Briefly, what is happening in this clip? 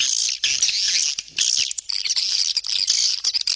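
Recorded swiftlet calls: a dense, unbroken chorus of rapid, high chirping and twittering from many birds. It is a lure call ('suara panggil') of the kind played to draw swiftlets into a nesting house.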